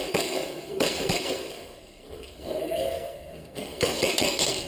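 Airsoft pistol firing sharp single shots: two close together, then two more about a second in. Near the end comes a rapid string of five or six shots.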